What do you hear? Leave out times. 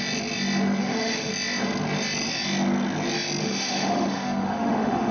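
Small electric grinder running, its abrasive wheel grinding the teeth of a toothed metal cutter fed against it in a hand-worked sliding fixture.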